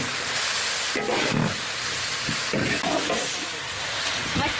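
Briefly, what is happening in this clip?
Pork pieces sizzling as they fry in a large metal kadai.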